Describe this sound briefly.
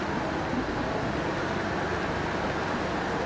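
Steady road and engine noise of a car driving along, heard from inside the car.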